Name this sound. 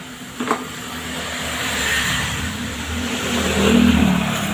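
vehicle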